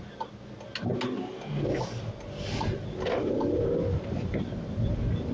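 Car cabin sound of a car pulling away from a standstill: a low engine and tyre rumble builds from about one and a half seconds in. A few scattered sharp clicks sound over it.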